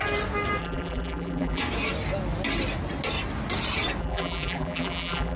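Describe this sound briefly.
Steel spatula scraping and clacking against a large flat iron griddle (tawa) as pav bhaji is stirred and spread, in quick irregular strokes over a low sizzle.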